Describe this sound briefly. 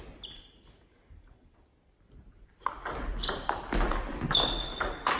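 Table tennis rally.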